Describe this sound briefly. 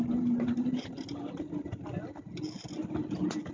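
A miniature railway locomotive and its passenger cars running along the track: a steady mechanical hum with a rattle underneath and a few sharp clicks.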